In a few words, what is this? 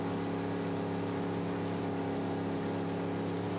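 boat engine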